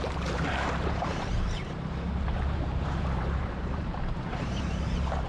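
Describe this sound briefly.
Wind buffeting the microphone over a low steady rumble, with water sloshing and splashing in the shallows.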